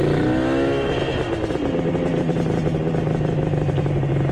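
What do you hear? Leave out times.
Yamaha RD350's two-stroke parallel-twin engine, freshly fitted with HVC Cycle CNC cylinder heads, revving under load. Its pitch climbs in several long pulls with steadier stretches between, as when accelerating through the gears.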